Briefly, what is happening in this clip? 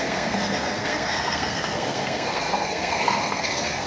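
New Holland 8060 combine harvester running as it travels along the road: a steady engine drone.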